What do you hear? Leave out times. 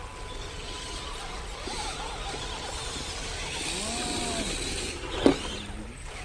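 Steady outdoor rushing noise.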